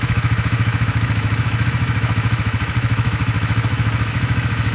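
Quad bike engine idling steadily with an even pulsing beat while the ATV sits bogged in soft sand and won't move forward; right at the very end it is suddenly revved hard.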